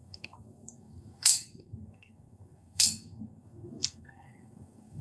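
Plier-style dog nail clippers snipping through a German shorthaired pointer's toenails: two sharp snaps about a second and a half apart, then a fainter one about a second later.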